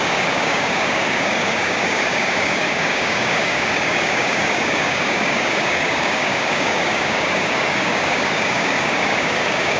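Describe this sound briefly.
Mountain waterfall cascading down over rocks: a steady, unbroken rush of falling water.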